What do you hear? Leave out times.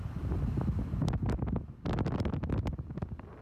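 Wind buffeting the microphone in loud gusts, from a car window, over the steady low rumble of a car driving along.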